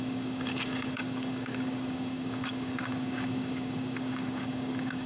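A handful of faint, light plastic clicks and ticks, spaced irregularly, as a car's side-gill trim piece and its marker-light socket and wiring are handled and fitted by hand, over a faint steady hum.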